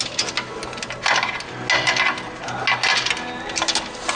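Steel wrench clinking against the bolts and valve-train parts of an open Caterpillar 3406A diesel engine: a string of sharp metallic clinks and taps, the loudest about a second and a half, two and three seconds in.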